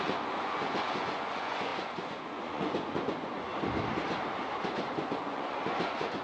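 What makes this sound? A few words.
train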